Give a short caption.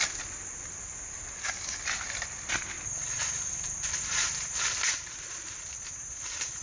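Steady high-pitched chorus of forest insects.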